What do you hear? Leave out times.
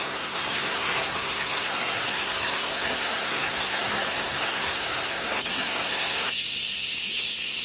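Waterfall and stream water rushing steadily, its loudness and tone changing abruptly several times, with a thin steady high tone above it in places.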